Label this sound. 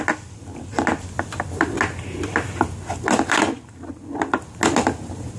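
billiard balls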